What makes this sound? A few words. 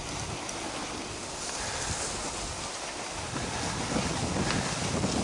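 wind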